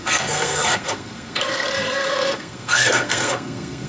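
Brother P-touch PT-E550W handheld label printer printing a label: its tape-feed motor whirs in two bursts of about a second each, with a short sharper sound about three seconds in.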